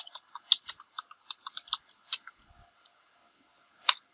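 Computer keyboard typing: a quick run of keystrokes for about three seconds, then a single louder key press about a second later.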